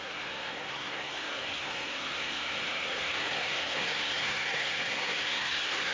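Rough-terrain forklift's engine running steadily as it drives in loaded with pallets of sod, growing steadily louder as it comes closer.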